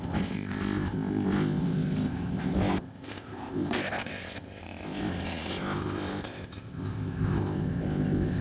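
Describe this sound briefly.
Racing ATV (quad) engines revving up and down, their pitch rising and falling again and again as several quads run together.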